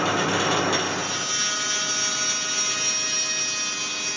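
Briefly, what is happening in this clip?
Pilous CTR 750 EV band sawmill's blade cutting lengthwise through a squared timber: a steady whine over a sawing hiss.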